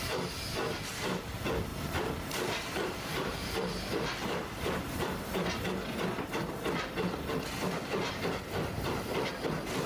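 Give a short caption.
Brighton Terrier 0-6-0 tank locomotive No. 32678 working steam as it pulls away, its exhaust chuffing in a steady rhythm over a constant hiss of steam.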